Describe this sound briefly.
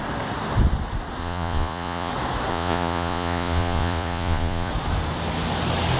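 Busy city road traffic: car engines and tyres passing steadily.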